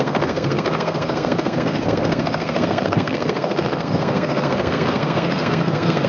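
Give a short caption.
Robinson helicopter hovering just off the ground, its engine and main rotor running steadily with a fast, even rotor chop.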